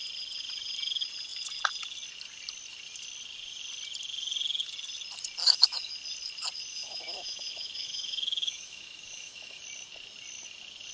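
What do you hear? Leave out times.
Night insects chirping in a steady high, repeating chorus.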